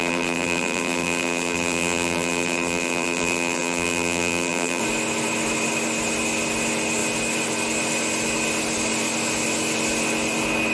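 Old NLG single-piston, oil-lubricated air compressor switched on and starting at once, then running loudly and steadily with a hum and a high whine. It is noisy, which the owner puts down to nearly four years of use.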